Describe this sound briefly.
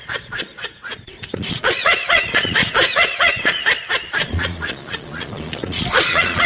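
Laughter.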